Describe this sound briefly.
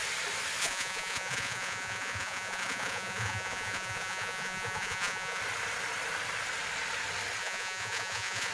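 Water sizzling and boiling in hot ghee with fried onions in an aluminium pot, a loud steady hiss.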